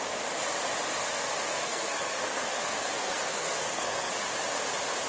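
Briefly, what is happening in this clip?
Rapids of a rocky river rushing over boulders: a steady, even rush of water.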